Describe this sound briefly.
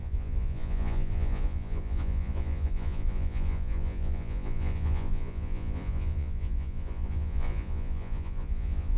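A vehicle driving on a forest road: a loud, steady low rumble of engine and road noise, with a few brief knocks.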